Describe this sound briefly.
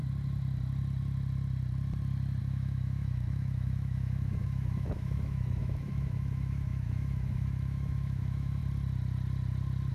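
Yamaha MT-09 Tracer's three-cylinder engine idling steadily through a Scorpion aftermarket exhaust.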